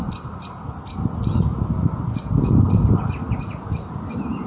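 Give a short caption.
A small bird calling over and over.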